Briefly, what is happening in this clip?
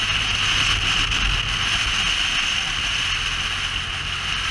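Motorcycle riding on the road.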